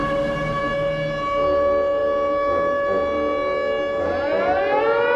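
Air-raid siren sounding on a steady, held pitch; about four seconds in a second siren starts winding up, its pitch rising beneath the first.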